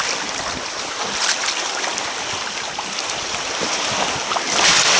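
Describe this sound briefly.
Sea water washing and sloshing around a kayak and against rock.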